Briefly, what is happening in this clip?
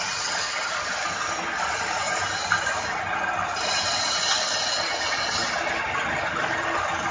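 Electric coffee grinding machine running while coffee beans are fed into its steel hopper: a steady mechanical grinding and rattling of beans being crushed. It grows louder in several stretches as more beans go in.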